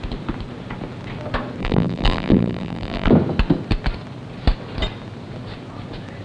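Irregular knocks and thumps of objects being handled and set down, a dozen or so scattered over several seconds, with a few duller lower thuds among them.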